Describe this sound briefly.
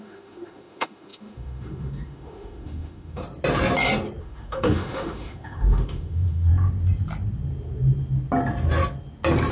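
Metal ladle clinking against an enamel pot and a glass dessert cup as thick rice pudding is ladled out.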